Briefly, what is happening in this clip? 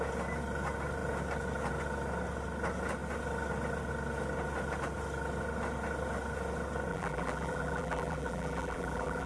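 Truck-mounted borewell drilling rig running steadily, its engine droning with a few constant tones, while air and water blow out of the borehole.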